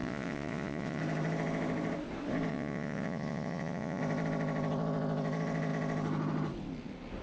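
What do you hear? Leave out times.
Motorcycle engine pulling hard at high, steady revs while riding. There are brief drops in revs several times, where the throttle is closed or a gear is changed.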